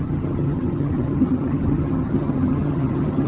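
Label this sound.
metro station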